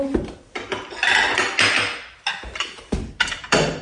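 Porcelain saucers clinking and knocking against other fine china on a cabinet shelf as they are set in place: a quick string of sharp clinks and clatters.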